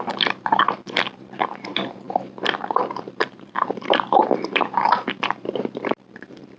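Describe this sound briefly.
Close-miked mouth chewing a red candy.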